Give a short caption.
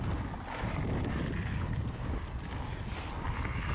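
Wind rushing over the microphone with rolling road noise from a moving ride.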